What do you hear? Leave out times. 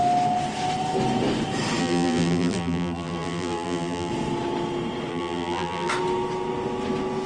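JR Central 313 series electric train accelerating away, heard from the driver's cab: a traction motor whine that rises steadily in pitch as speed builds, with scattered wheel clicks over rail joints and points.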